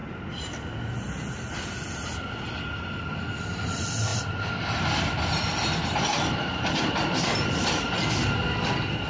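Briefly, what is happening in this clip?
New York City subway train on an elevated line, growing louder as it approaches, its wheels clattering over the rail joints.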